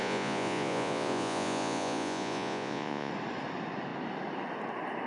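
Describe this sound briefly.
Boeing 737-900ER airliner on landing approach passing low overhead.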